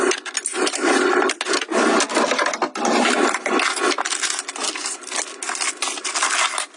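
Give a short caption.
Hard drawer dividers and jars clattering and rubbing as they are handled, lifted and set down in a kitchen drawer: a dense, busy run of clicks and knocks.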